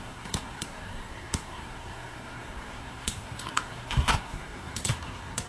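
Computer keyboard tapping: a few scattered single keystrokes, then a quicker flurry of clicks from about three and a half seconds in, over a faint steady low hum.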